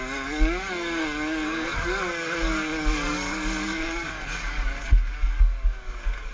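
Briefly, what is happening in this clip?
Aprilia MX 75cc two-stroke dirt bike engine, heard from on board, revving up and down as the rider opens and closes the throttle and changes gear.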